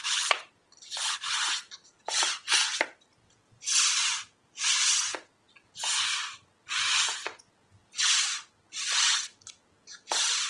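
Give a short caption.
Fingers flicking through the stiff paper cards standing in a cardboard card box.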